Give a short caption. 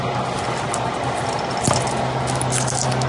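Black insulating tape being handled and wound around a steel bicycle chainstay.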